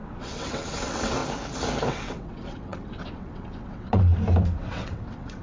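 Instant noodles being slurped loudly for about two seconds. About four seconds in, two low knocks as a small bowl is set down, then light clicks of chewing and chopsticks.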